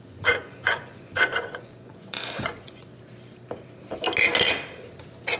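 Small plastic Lego pieces clicking and clattering as they are handled on a tabletop, in several short bursts with a brief rub between them, the loudest cluster a little past the middle.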